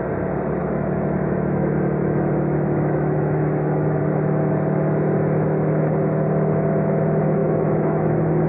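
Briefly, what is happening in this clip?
Diesel railcar engine running under power, heard from inside the passenger cabin as a steady drone over rail and running noise.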